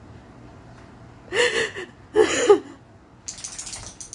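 A woman sobbing: two short crying wails, the first a little over one and a half seconds in and the second about a second later, then a brief rustle near the end.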